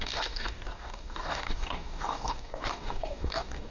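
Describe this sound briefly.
Close-miked chewing of stir-fried chicken gizzard with lemongrass and chili: many short, irregular crunches and wet mouth sounds.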